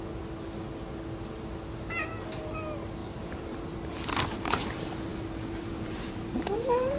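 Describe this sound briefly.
Domestic cat meowing.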